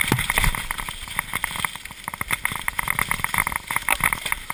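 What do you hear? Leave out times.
Cube LTD Pro mountain bike riding fast down a dirt trail: steady tyre rumble and wind on the microphone, broken by frequent sharp clicks and knocks as the bike rattles over bumps and roots.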